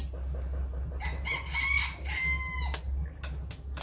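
A rooster crows once, a single call of under two seconds starting about a second in and dropping at the end, over a steady low rumble.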